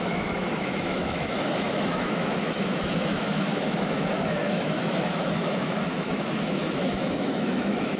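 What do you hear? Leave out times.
Passenger coaches of a steam-hauled train rolling past close by: a steady rumble and rattle of wheels on the rails.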